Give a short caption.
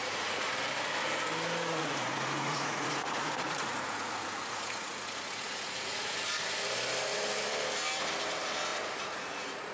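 Road traffic: a car passes on the street.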